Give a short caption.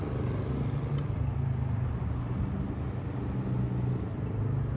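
City street traffic: cars running and passing through an intersection, a steady low rumble of engines and tyres.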